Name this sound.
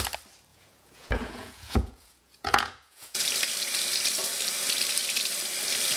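water tap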